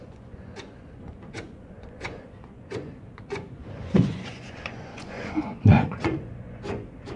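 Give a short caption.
A match-head firecracker struck over and over against the striking strip of its box.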